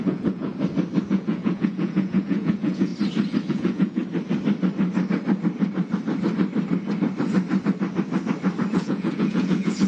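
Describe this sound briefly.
BR Ivatt Class 2MT 2-6-2T steam locomotive working a passenger train under steam, its two-cylinder exhaust beating in a fast, even rhythm.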